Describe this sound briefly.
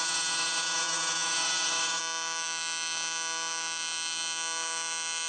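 AC TIG welding arc on aluminium, welding a 6061 bung onto a cast aluminium intercooler.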